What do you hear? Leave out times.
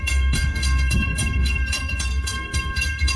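Great Lakes Central locomotive air horn sounding the grade-crossing signal, several notes at once: long, long, short, long.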